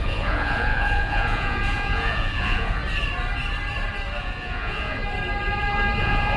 文龍宮, 鼓山區 - Puja
At Temple Square, Puja
Sony PCM D50+ Soundman OKM II